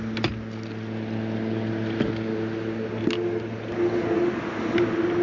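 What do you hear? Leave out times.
Boat motor running at a steady pitch, with a few light clicks or knocks.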